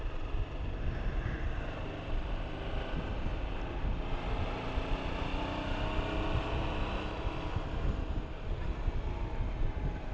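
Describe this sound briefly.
Yamaha MT-07 parallel-twin motorcycle engine running at speed under heavy wind rush on the onboard microphone.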